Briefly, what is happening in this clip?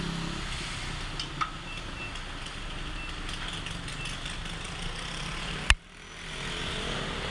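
Motorcycle ride: the engine runs under steady wind noise on the microphone.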